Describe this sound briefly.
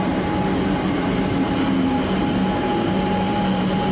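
Comeng electric suburban train at the platform, with a steady hum of its onboard equipment and held tones.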